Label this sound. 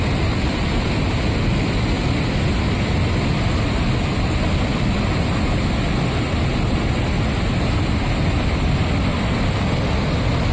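dam spillway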